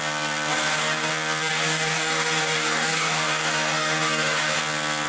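An HP 61 two-stroke nitro glow model airplane engine running steadily at an even pitch while its high-speed needle is turned in. It is still running rich and four-stroking, not yet leaned out to a clean two-stroke note.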